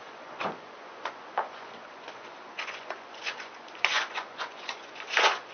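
Trading-card pack being torn open and the cards inside handled: short, scattered, faint rustles of the foil wrapper and flicks of card stock, the loudest twice in the second half.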